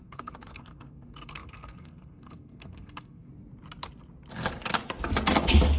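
Fast typing on a computer keyboard, a steady run of key clicks. About four and a half seconds in it gives way to louder rattling and clunks of a key being turned in a door lock.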